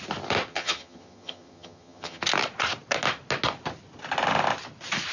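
Pages of a paperback picture book being handled and turned: a scatter of soft paper rustles and small clicks, with a short quiet gap early on and a brief soft swish near the end.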